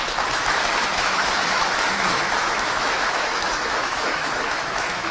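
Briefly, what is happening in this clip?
Audience applauding.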